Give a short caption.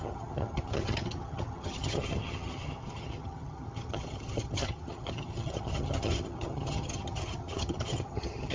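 Scissors cutting a sheet of notebook paper: faint, irregular snips one after another as the shape is cut out along a traced line.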